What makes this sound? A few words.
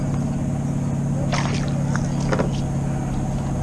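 fish splash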